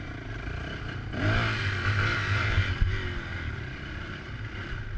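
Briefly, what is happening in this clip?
Dirt bike engine running steadily while riding a trail, heard from the rider's helmet camera.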